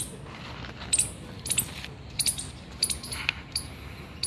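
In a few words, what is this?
cat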